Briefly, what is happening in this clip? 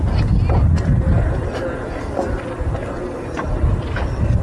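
Hoofbeats of a horse cantering on a show-jumping course, heard as scattered dull clicks over an uneven low rumble.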